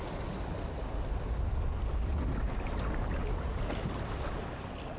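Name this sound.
rumble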